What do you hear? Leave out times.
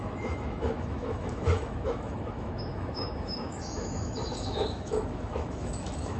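Golden retrievers playing quietly: soft panting and a few light knocks.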